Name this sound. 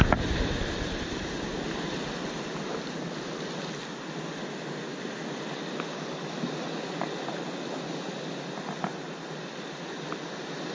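ocean waves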